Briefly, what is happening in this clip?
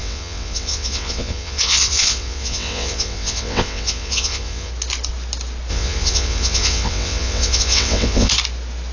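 Computer keyboard keys and mouse buttons clicking irregularly, singly and in short quick runs, over a steady low hum.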